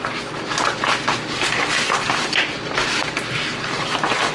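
Fresh ti leaves rustling and crackling as they are folded by hand around a raw steak, in irregular crisp crinkles and soft leafy brushing.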